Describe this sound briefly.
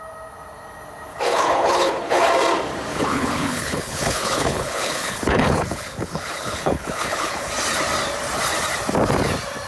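Amtrak train on the electrified Northeast Corridor approaching at speed.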